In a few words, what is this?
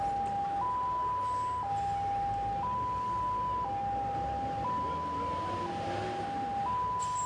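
police siren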